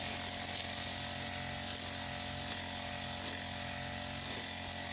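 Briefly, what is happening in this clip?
Brush cutter engine running steadily at working speed, its nylon line head cutting through tall grass with irregular swishing.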